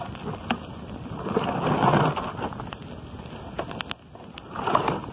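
Wood fire crackling, with scattered sharp pops and two louder rushing swells of noise, about one and a half and four and a half seconds in.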